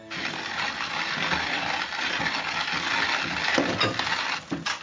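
Hand-cranked coffee grinder crunching coffee beans, a steady gritty rattle, mixed with light clinks of glass bowls and dishes. It starts abruptly a moment in, and a few sharp clinks stand out near the end.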